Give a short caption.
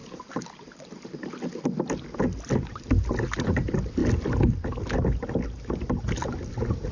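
Paddles dipping and splashing in river water as a canoe or kayak is paddled, with irregular splashes and knocks.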